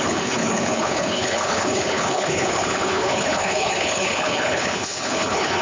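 Kirow railway crane running, a steady mechanical drone with several constant whining tones, dipping briefly a little after four and a half seconds in.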